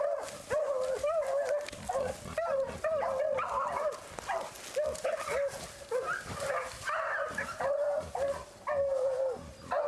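Beagle baying at a wild boar it is holding at bay, giving an unbroken run of pitched yelping bays, about three a second.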